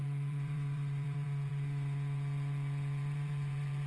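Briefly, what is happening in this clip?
The electric motor and propeller of a Parkzone Extra 300 RC plane, heard from on board in flight: a loud, steady drone.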